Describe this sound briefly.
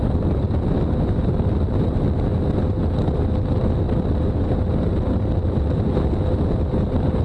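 Mercury outboard engine running flat out as the powerboat holds high speed across the water, a steady unchanging engine note, with wind rushing over the microphone.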